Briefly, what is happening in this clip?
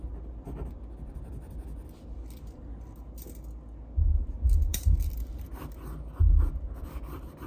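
Hands handling a sheet of drawing paper on a desk: light rustles and scratches with a few dull knocks.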